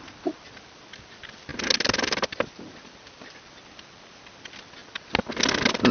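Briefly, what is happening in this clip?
Hands assembling hardware on a plywood base board: sharp clicks and knocks.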